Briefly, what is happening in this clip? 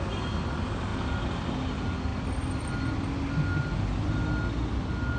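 A single-decker bus's diesel engine pulls away and turns the corner close by.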